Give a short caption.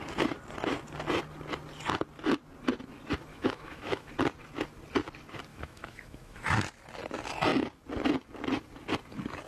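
A block of shaved ice being bitten and chewed close to the microphone.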